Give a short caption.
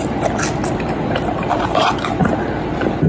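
Close-up chewing and biting of a bacon quarter-pounder burger, with scattered short crunches and clicks.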